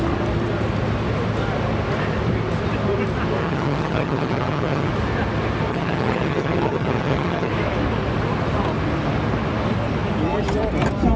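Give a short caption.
Steady low hum of an R32 subway car standing at a station platform, with faint voices in the background.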